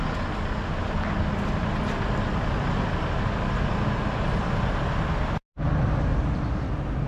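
Light truck engine running steadily at idle, a low even hum. The sound drops out completely for a moment about five seconds in, then carries on.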